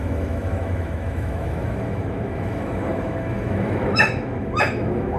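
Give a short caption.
A 12-day-old Lycan Shepherd puppy gives two short, high squeaks, the first the loudest, and a softer one just after, as its toes are rubbed with a cotton swab: a newborn pup's protest at the tactile stimulation. A steady low hum runs underneath.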